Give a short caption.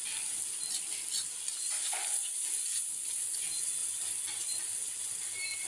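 Onion-and-spice masala, wet with a little added water, sizzling steadily in hot oil in a kadhai while it roasts, with scattered scrapes and clicks of a metal spatula stirring it.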